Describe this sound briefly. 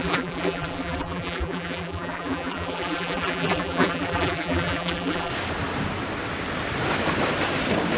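Strong wind buffeting the microphone over a choppy sea, with waves splashing; the noise swells and eases in gusts.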